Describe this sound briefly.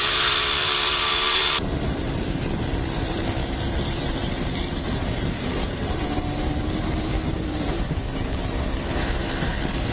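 Motorcycle engines heard from on-board cameras while riding at speed, with strong wind noise on the microphone.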